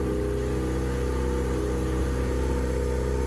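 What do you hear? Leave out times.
Viking 130, a Honda-based four-cylinder aircraft engine, idling steadily at one speed.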